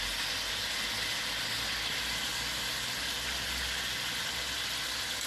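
Chicken pieces frying in hot oil in a steel karahi: a steady sizzle with a low rumble underneath and a single short click near the end.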